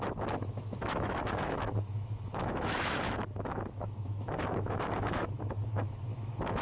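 Wind buffeting the microphone in irregular gusts at the window of a moving train, over a steady low hum from the train running.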